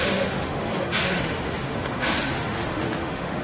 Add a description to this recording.
borers digging the entrance to a private parking in a public pedestrian zone - at the cost of citizens; erased trees and most of pavement